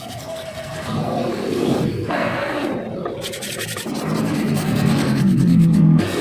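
Hand-sanding a flat steel axe head with sandpaper: repeated back-and-forth scratchy rubbing strokes, taking the paint off the steel, louder for a while about four and a half to five and a half seconds in.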